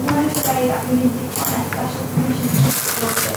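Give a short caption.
Scattered sharp clicks and taps of a computer keyboard and mouse at irregular intervals, under low mumbled speech.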